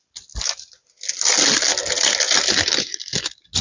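Rustling and crinkling of plastic and paper as planner supplies and a sticker book are rummaged through and handled. The sound starts about half a second in, is loudest through the middle, and ends with a short crinkle.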